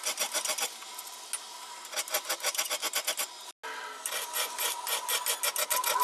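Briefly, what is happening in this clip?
Hand file rasping across an unhardened steel gauge blank in quick, even strokes, in bursts separated by short pauses, as the top surface is filed down flush with the clamped guide block.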